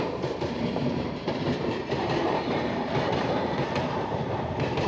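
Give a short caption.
Red-and-grey LHB passenger coaches of an Indian Railways express rolling past at close range.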